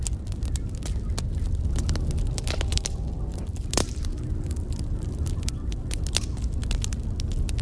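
Campfire burning, crackling with many sharp irregular pops and snaps over a steady low rumble.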